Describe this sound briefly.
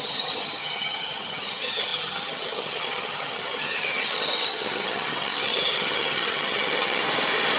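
Outdoor ambience: short high chirps of wild animals scattered throughout over a steady hiss.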